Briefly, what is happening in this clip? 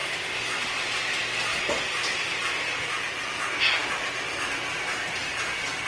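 TT-scale model trains running on a layout: a steady mechanical whirring hiss.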